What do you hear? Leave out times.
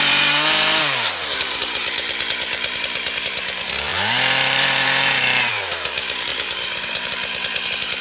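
Stihl 441 Magnum two-stroke chainsaw with a 36-inch bar cutting tree stumps.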